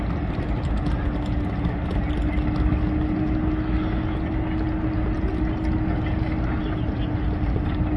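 A passing motor launch's engine running with a steady hum that drops slightly in pitch near the end, over a constant rush of background noise.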